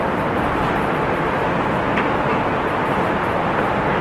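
Steady room noise of a lecture classroom, an even hiss, with one faint tap about two seconds in.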